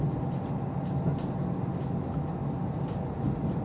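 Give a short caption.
Inside a JR Hokkaido KiHa 54 diesel railcar on the move: steady engine and running noise with a thin, steady whine over it and scattered light clicks.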